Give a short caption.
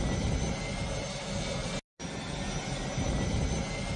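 Helicopter turbine engine and rotor running loud and steady, with a high, even whine over the noise, in short clips cut together.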